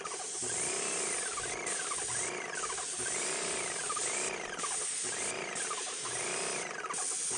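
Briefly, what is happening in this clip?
Airless paint sprayer running: a steady hiss of paint spraying from the gun.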